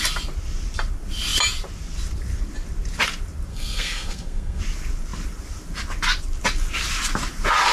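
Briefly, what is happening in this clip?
Gloved hands handling and turning a crankshaft freshly seated in a BMW N55 engine block's lubed main bearings: an irregular string of soft rubs and scrapes.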